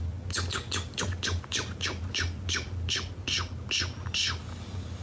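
A short hiss, then a quick run of sharp ticks, about six a second at first, that slows down steadily and stops about four and a half seconds in, as the random winner is being drawn.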